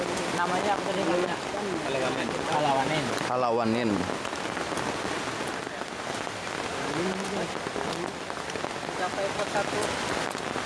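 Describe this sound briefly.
Steady rain falling, with many small drop impacts ticking through it.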